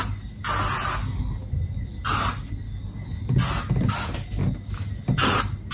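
Hand-pumped hair spray bottle spritzing onto hair: short sharp hisses, often two in quick succession, repeating every second or so.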